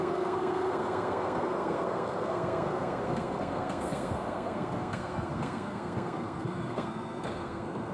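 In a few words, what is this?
passenger train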